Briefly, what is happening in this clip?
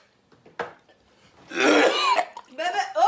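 A man gagging and coughing from the taste of balut.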